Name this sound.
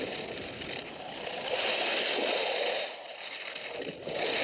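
skis on snow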